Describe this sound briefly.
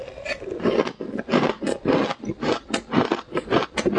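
Metal spoon scraping and mashing shaved ice mixed with matcha powder in a glass bowl: a dense, continuous run of crunching, crackling scrapes with a few short lulls.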